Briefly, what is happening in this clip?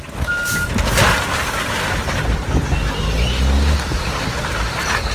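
Roll-off truck's diesel engine running while a load of broken wooden pallets slides and clatters out of its tipped container onto a pile.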